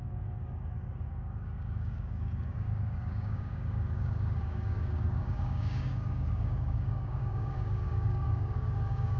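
Freight train's diesel locomotives passing close by: a deep, steady engine rumble with a few held tones above it, growing louder as the train draws near, and a short hiss about five and a half seconds in.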